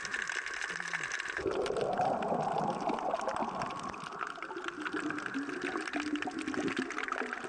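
Underwater ambience recorded by the camera: a steady crackle of small clicks through water noise, changing about a second in to a louder rush of water or bubbles.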